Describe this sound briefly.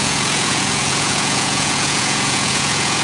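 Large vertical band sawmill running steadily, a constant mechanical drone with a faint high whine.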